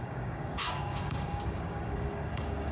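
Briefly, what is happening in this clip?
A basketball bouncing on a concrete outdoor court: three separate sharp thuds.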